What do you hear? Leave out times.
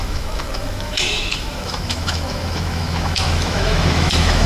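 Mouth sounds of a person eating close to the microphone: a handful of sharp, scattered lip smacks and clicks while chewing, over a low steady hum.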